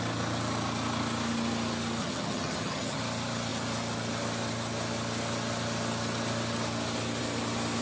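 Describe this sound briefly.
Single-cylinder diesel engine of a 200-bar hot-water and steam pressure washer running steadily, driving its high-pressure pump.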